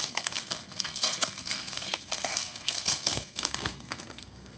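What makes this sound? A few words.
card pack wrapper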